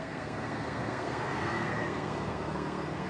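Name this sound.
engine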